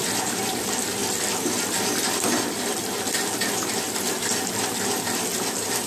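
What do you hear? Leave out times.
Fish curry simmering in a pot on a gas stove: a steady, watery bubbling hiss, with a few faint clinks of a steel ladle.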